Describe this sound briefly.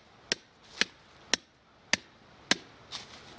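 Small metal pry bar jabbed repeatedly into stony ground to open a hole for a solar light stake, striking rock.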